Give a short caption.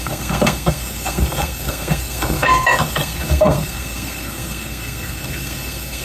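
Dishes and cookware clinking and knocking together in a kitchen sink as they are washed by hand, over a steady hiss.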